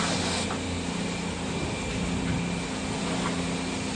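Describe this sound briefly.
Self-service car wash high-pressure wand spraying water onto a car, a steady hiss over the steady hum of the wash pump.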